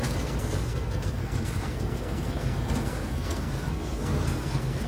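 Amusement-park train ride running, heard from aboard: a steady low rumble from the moving cars with faint clicks.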